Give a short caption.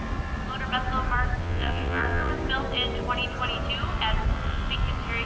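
Indistinct voices talking, too unclear to make out words, over a steady low rumble.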